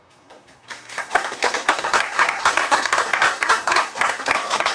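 Audience applauding: a few scattered hand claps, then full applause from about a second in.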